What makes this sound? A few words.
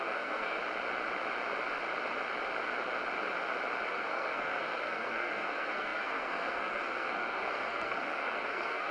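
shortwave radio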